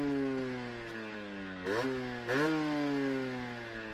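1993 Aprilia Pegaso 50's 50cc Minarelli AM3 two-stroke single-cylinder engine revved three times. Each time the pitch jumps up quickly and then sinks slowly as the throttle is let off, and the sound settles lower and steadier near the end.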